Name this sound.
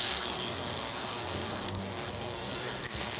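welder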